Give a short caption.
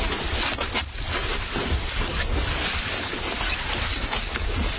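Wind buffeting the microphone aboard a boat on the open sea: a steady rush of noise with a heavy low rumble.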